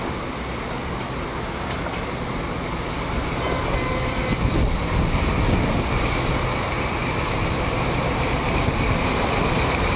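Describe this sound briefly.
Short freight train of covered hopper wagons rolling past close by, with wheels clattering over the rail joints and some wheel squeal.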